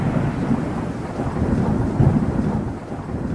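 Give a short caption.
Thunder rumbling over steady rain, slowly dying away.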